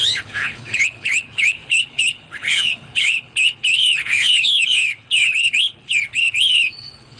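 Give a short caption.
Chinese hwamei (Garrulax canorus) singing: three long bouts of rapid, varied whistled phrases, broken by two short pauses, over a faint steady low hum.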